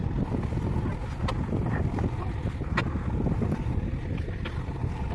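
JCB 3DX backhoe loader's diesel engine running steadily while the loader works, heavily buffeted by wind on the microphone, with a few faint clicks.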